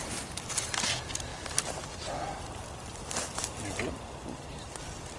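Dry brush and branches rustling and crackling as a gloved hand works among them, a scattered series of sharp clicks and snaps that thins out in the second half.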